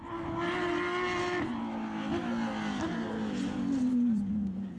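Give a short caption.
Rally car flat-six engine at full racing revs passing on a tarmac stage, its pitch climbing, stepping through gear changes, dropping under braking and rising again as it accelerates away.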